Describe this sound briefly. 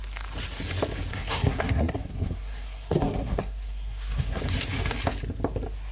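Handfuls of chopped zucchini, bell pepper and mushroom pieces dropped into a frying pan.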